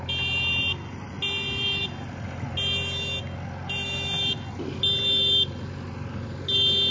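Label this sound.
reversing alarm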